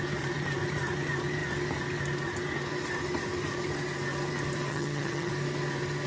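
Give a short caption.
Electric stand mixer running steadily, its motor whining without a break as it kneads donut dough in a stainless steel bowl.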